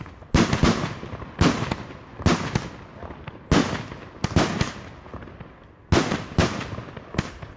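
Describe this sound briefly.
A small consumer firework battery going off.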